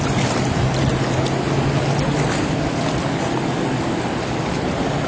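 Jet ski engine running out on the water as a steady low drone, under the rush of surf and wind.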